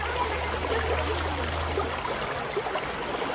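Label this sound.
river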